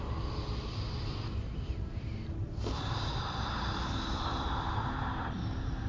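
Two slow, audible breaths close to the microphone: a softer one at the start and a longer, louder one from about two and a half seconds in, over a low steady background hiss.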